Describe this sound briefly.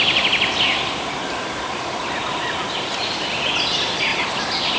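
Songbirds singing in quick, busy trilling phrases, one run after another, over a steady murmur of flowing river water.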